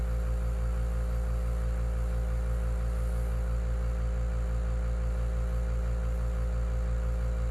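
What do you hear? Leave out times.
Skyline single-piston mini airbrush compressor running steadily with a low hum while an airbrush sprays, its hiss coming and going in short bursts.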